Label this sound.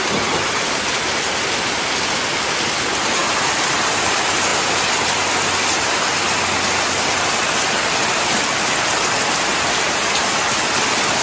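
rain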